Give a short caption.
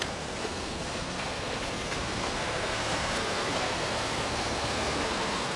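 Small surf breaking and washing up a sandy beach: a steady rushing of foaming waves that swells and eases slightly.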